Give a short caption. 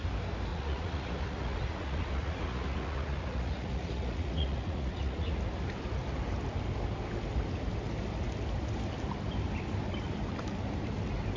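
Steady rush of a swollen, fast-running creek, with a few faint high chirps now and then.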